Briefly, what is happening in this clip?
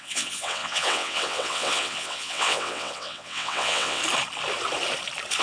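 Shallow pond water splashing around bamboo polo fish traps.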